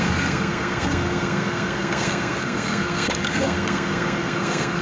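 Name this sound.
stepper motor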